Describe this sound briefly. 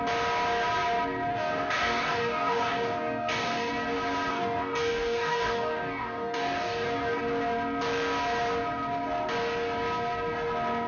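Several large swinging church bells pealing together, heard close up inside the belfry.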